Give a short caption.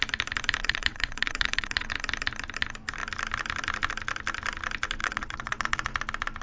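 Fast typing on mechanical keyboards: a dense, steady stream of keystrokes on a red TGR Alice with brass plate, lubed Gateron Black Ink switches and GMK keycaps.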